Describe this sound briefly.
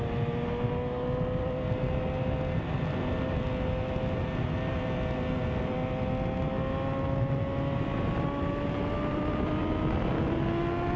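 Litre-class sport motorcycle engine running under way, its pitch climbing slowly through long pulls.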